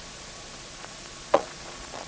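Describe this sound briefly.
A metal lighter, a ring of old iron keys and leather wallets set down one after another on a cloth-covered surface.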